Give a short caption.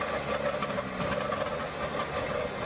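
Small two-stroke, two-cylinder engine of a Trabant 601 convertible running steadily as the car moves off slowly.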